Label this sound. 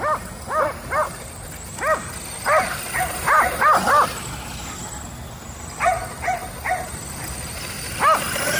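dog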